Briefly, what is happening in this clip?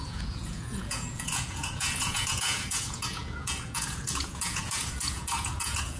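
A husky lapping water from a stainless steel bowl.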